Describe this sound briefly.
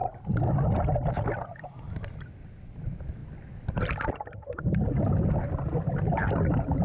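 Underwater bubbling from a scuba diver's exhalations through the regulator.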